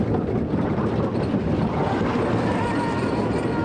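Wooden roller coaster train running along its track: a steady, loud rattling clatter, with a high held whine joining in over the second half.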